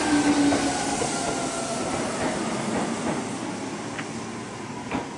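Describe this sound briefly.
Seibu 2000 series electric commuter train running in and slowing.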